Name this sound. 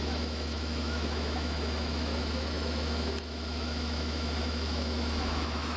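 hydraulic pump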